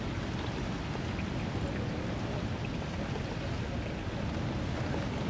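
Steady hiss of hurricane rain and gusting wind, with a few faint scattered ticks.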